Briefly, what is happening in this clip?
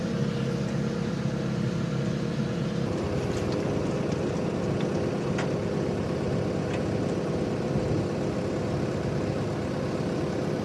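JCB backhoe loader's diesel engine running steadily at idle.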